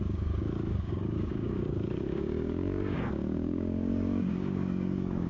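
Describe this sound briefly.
Enduro dirt bike engine being ridden hard, revving up and dropping back over and over as the throttle opens and closes and the gears change, with scattered knocks and rattles.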